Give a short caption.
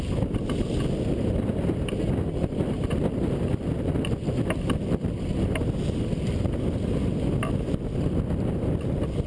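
Strong wind buffeting the microphone of a camera aboard a sailboat sailing hard, a steady, heavy rumble with no break, and water washing along the hull beneath it.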